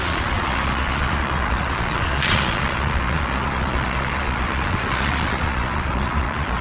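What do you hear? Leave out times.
Wind rumbling on the microphone over the faint buzz of a small FPV racing quadcopter flying at a distance.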